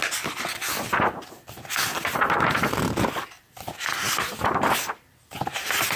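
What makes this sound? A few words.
book pages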